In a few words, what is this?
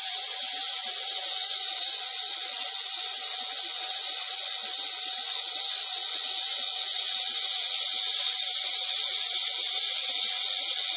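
toy motor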